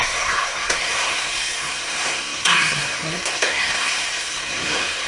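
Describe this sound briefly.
Boiled potato cubes and coriander chutney sizzling in hot mustard oil in a kadhai as they are stirred together. The spoon clicks and scrapes against the pan a few times.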